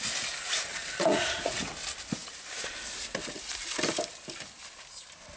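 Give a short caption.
Freshly cut round logs knocking and clunking against each other and the wooden trailer bed as they are stacked by hand, about six separate knocks.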